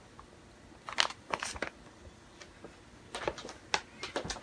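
A few light clicks and knocks over a quiet room background: a couple about a second in, then a quicker cluster near the end.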